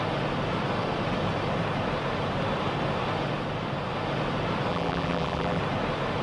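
Steady rushing noise with a low rumble underneath, unchanging throughout.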